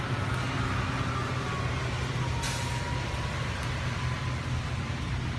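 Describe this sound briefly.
Traffic noise: a vehicle's engine running steadily under a thin whine that slides down in pitch.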